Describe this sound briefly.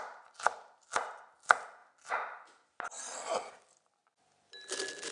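Kitchen knife cutting on a bamboo cutting board. It starts with long scraping strokes as the eggplant is peeled.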